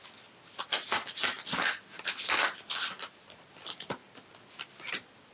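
Tarot cards being shuffled and handled: a run of short, sharp papery snaps and rustles, thinning out to a few single clicks after about four seconds.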